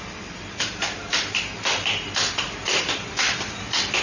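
Wet hands patting a disc of bajra (pearl millet) dough flat between the palms to shape a rotla. A quick, even run of slaps starts about half a second in.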